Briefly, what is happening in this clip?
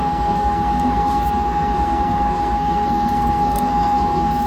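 Steady background hum with a constant high tone, and a few faint clicks as heat-shrink butt connectors and a crimping tool are handled on the wires.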